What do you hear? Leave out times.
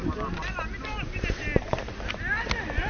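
Players' voices shouting across a football pitch, heard at a distance, with a few scattered sharp knocks.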